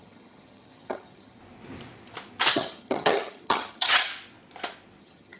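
Marushin 6mm Kar98K shell-ejecting gas airsoft rifle being handled and its bolt worked: a lone sharp click, then a quick run of about six loud, sharp metallic clacks over about two seconds.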